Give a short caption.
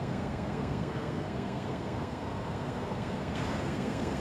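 MRT train approaching an underground platform, a steady rumble from the tunnel behind the platform screen doors.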